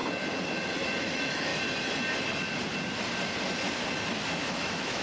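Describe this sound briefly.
Freight train of autorack cars rolling steadily past: continuous rumble and clatter of steel wheels on rail.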